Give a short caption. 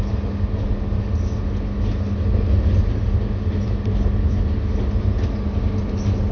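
Running noise of a diesel-hauled passenger train at speed, heard from inside the coach: a steady low rumble of wheels on rail with a constant hum over it.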